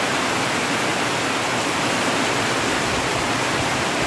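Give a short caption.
Heavy rain pouring down steadily, a dense, even hiss without let-up.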